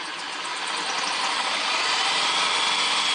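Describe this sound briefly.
Corded electric drill with a 2¼-inch hole saw cutting through the side of a plastic 5-gallon bucket.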